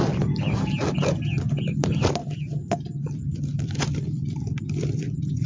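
A mesh fishing net is handled up close with a caught fish in it: rustling and scraping with scattered clicks, and one sharper knock about two seconds in.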